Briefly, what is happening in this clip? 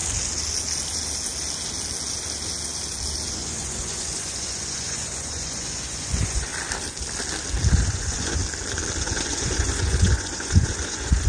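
Steady hiss of water spraying.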